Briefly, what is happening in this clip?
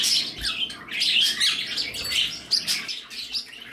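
A room full of pet birds, small parrots such as budgies, cockatiels and parakeets along with finches, chirping and twittering all at once in a dense, overlapping chatter.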